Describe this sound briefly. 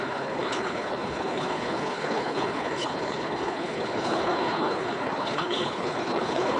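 Steady, even mechanical running noise of a remote-control model heavy-haulage truck, over the background noise of an indoor hall.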